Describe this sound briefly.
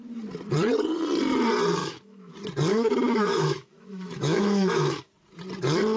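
Bengal tiger roaring: a few faint calls.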